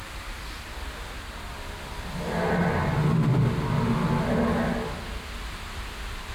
Mittags im Fussgängertunnel unter der stark befahrenen Jägerhofstrasse - Arbeitslärm vom Baumschnitt, Schritte und Fahrradfahrer - eine lose Gitterabdeckung.
soundmap nrw: social ambiences/ listen to the people - in & outdoor nearfield recordings